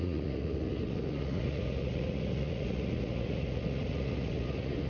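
Steady drone of a small jump plane's piston engine and propeller, heard loud from inside the cabin in flight.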